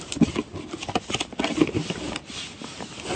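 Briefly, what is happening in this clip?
Rummaging through cluttered crafting supplies: plastic bags crinkling and rustling, with irregular knocks and clicks of objects being moved.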